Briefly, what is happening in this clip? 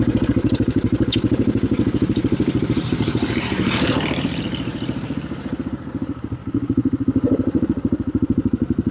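Quad bike (ATV) engine running off-road, its note and loudness rising and falling with the throttle, with a few sharp clicks along the way.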